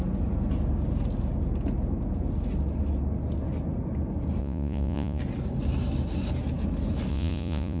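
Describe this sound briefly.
Steady low rumble inside a parked car, with faint, irregular chewing sounds from a Big Mac being eaten.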